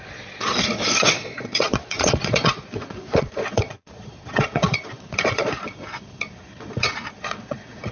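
Irregular clatter of kitchenware, knocks and clinks of dishes and pans being moved about, mixed with handling knocks as the phone is propped up beside the stove; the loudest knock comes about a second in.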